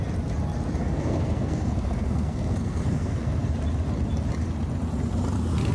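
Several cruiser motorcycles riding slowly past one after another, their engines making a steady deep rumble.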